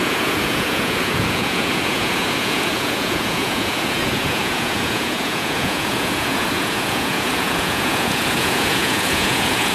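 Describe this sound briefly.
Ocean surf.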